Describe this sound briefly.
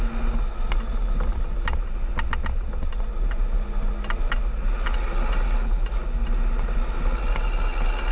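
Fendt 926 Vario tractor's six-cylinder MAN diesel engine running steadily under load while towing a full silage trailer, heard close up from outside the cab.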